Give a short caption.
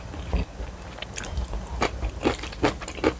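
A person chewing and biting while eating spicy tteokbokki and crunching yellow pickled radish: a steady run of small wet clicks and crunches.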